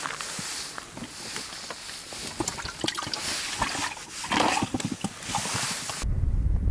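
Crackly rustling and scattered clicks of clothing, gloves and a caught bream being handled on the ice beside the fishing hole, with a louder rushing burst about four and a half seconds in. About five and a half seconds in this changes abruptly to a low, steady wind rumble on the microphone.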